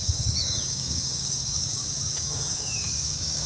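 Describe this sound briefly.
Forest ambience: a steady high drone of insects, with short descending whistled bird calls several times and a low rumble underneath.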